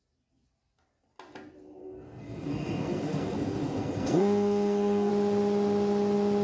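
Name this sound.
spindle moulder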